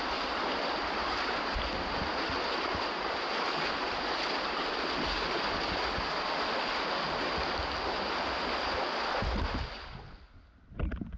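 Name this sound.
rushing water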